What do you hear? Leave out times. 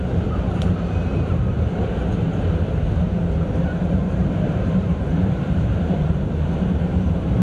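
Several saloon stock car engines running together as the cars lap in a line, with now and then a brief rev that rises and falls.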